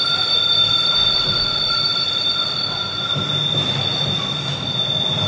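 Recorded train sound played over a theatre sound system: a steady, high-pitched squeal of steel wheels or brakes, several tones held together, over a low rumble.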